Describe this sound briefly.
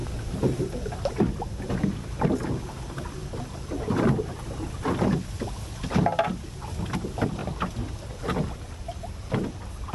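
Water hyacinth leaves and stems rustling and swishing as hands push through them beside a small wooden boat, with water sloshing against the hull and wind rumbling on the microphone. The rustles and knocks come irregularly.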